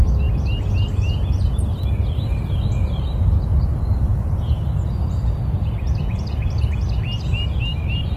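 Songbirds singing and twittering, with a run of quick repeated chirps at about four a second shortly after the start and again in the second half. Under them runs a steady low background rumble.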